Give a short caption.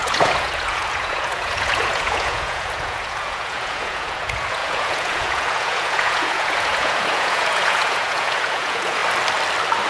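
Gentle shallow water lapping and trickling over wet sand at low tide, swelling softly a couple of times.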